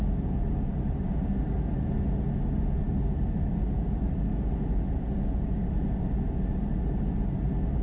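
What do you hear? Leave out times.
Car driving at a steady speed: a continuous, even rumble of engine and road noise.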